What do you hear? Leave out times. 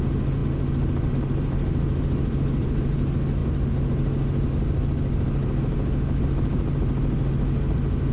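Bell helicopter in flight, heard from inside the cabin: a loud, steady drone of engine and rotors with a strong low hum that does not change.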